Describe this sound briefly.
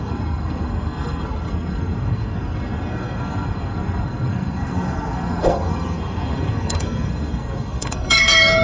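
Street ambience on a city promenade.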